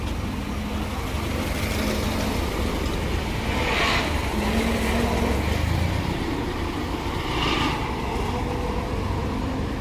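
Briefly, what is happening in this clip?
Low, steady rumble of a motor vehicle running.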